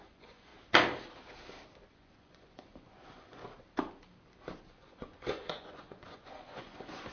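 A cardboard parcel being cut open and handled: a knife working through the packing tape, then scraping, rustling and scattered knocks from the box and its flaps, with one sharp knock about half a second in, the loudest sound.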